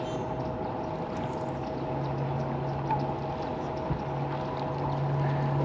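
Steady hum of a bow-mounted electric trolling motor, with a lower hum joining about two seconds in, over a wash of water noise.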